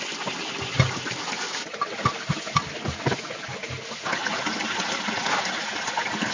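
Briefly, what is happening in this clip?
Handfuls of a damp, crumbly mixture being dropped and packed into a large glass jar: scattered soft thuds and light taps against the glass, over a steady rushing background.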